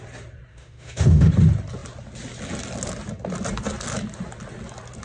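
Packaging being handled: foam packing blocks and plastic wrap rustling and crinkling as they are lifted off the amplifier, with a low thump about a second in.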